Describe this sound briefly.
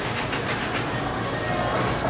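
Kitchen clatter: scattered clinks and knocks of metal utensils and dishes over a steady low hum.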